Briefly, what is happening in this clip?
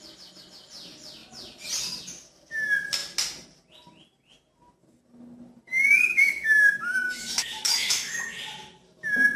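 White-rumped shama singing in loud phrases: clear falling whistles and quick trills mixed with rough, rasping notes fired in rapid bursts, with short pauses between phrases.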